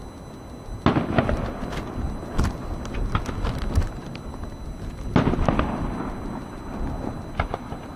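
Aerial fireworks shells bursting in a display. Loud bangs come about half a second in and again just past the middle, with scattered smaller cracks and a low rumble between them.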